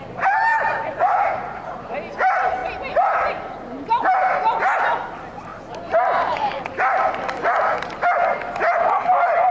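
A dog barking over and over, short high-pitched barks coming about every half second to a second.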